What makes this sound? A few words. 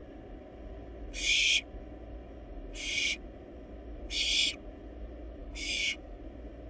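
barn owl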